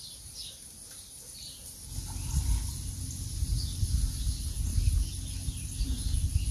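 Steady high insect drone with a few short bird chirps. About one and a half seconds in, a low, uneven rumble sets in and stays.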